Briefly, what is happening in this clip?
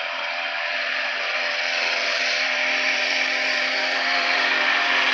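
A vehicle passing on the street.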